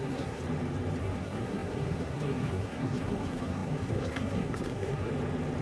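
Cabbage and pork soup simmering in a pan over a gas burner, a steady bubbling hiss. A few light clicks of chopsticks against the metal ladle as miso is stirred in.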